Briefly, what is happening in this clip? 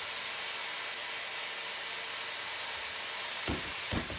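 Bissell Easy Vac corded stick vacuum's motor switched on and running with a high whine.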